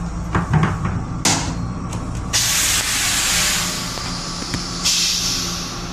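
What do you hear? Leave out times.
Inside an M7 electric railcar.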